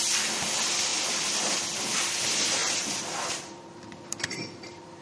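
A steady hiss that cuts off suddenly about three and a half seconds in, followed by a few small sharp clicks as a metal pick works at the Hall sensor board seated in an electric-scooter motor stator.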